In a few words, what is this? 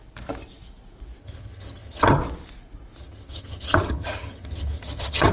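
knife slicing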